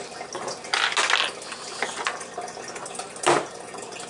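Hard plastic pieces of a Goliath Dino Meal dinosaur toy clicking and knocking together as a child handles the dinosaur and the leaf lid of its nest base, with a cluster of knocks about a second in and one louder sharp click about three seconds in.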